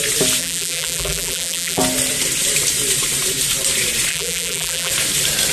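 Kitchen faucet running into a stainless steel sink while soapy hands are rubbed and rinsed under the stream, a steady splashing hiss with small wet clicks. A short pitched sound comes near the middle.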